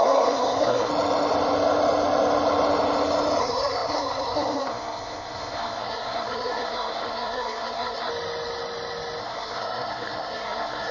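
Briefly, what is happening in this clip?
Simulated excavator diesel engine from a Servonaut SMB sound module, playing through the 1/12-scale CAT 336GC model's speaker.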